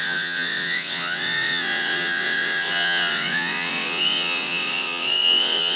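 High-pitched electric whine from RC drag cars' 7-turn electric motors spinning at high speed, several tones at once, gliding up in pitch twice and then holding steady.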